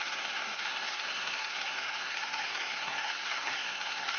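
Homemade paint shaker running steadily: a variable-speed reciprocating power tool at about a third speed, rapidly shaking a clamped bottle of primer.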